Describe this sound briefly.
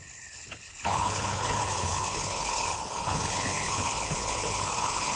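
Handheld electric power saw cutting through wooden boat planking along a marked line.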